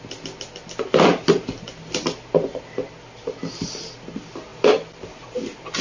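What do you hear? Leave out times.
Irregular clicks, taps and plastic crinkling as a Bosch GST 700 jigsaw and its parts are handled: the clear chip guard snapped onto the saw, a blade unwrapped from its plastic bag and pushed into the blade clamp. The saw's motor is not running.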